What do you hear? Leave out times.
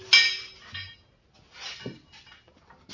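Steel hand tools clanking and clinking as they are handled and set down.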